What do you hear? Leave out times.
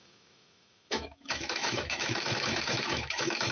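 Manual black-head sewing machine stitching: a rapid, even clatter of the needle and mechanism as it top-stitches fabric beside a zipper.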